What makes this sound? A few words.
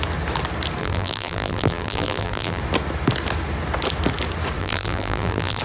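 plastic bag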